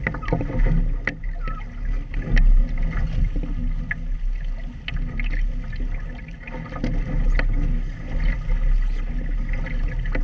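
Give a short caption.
Water rushing and slapping along the hull of a Phantom sailing dinghy under way in choppy water, with irregular splashes and knocks, and gusting wind buffeting the boat-mounted camera's microphone with a deep rumble.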